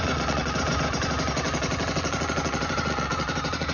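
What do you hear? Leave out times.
Aprilia RS125's single-cylinder two-stroke engine idling.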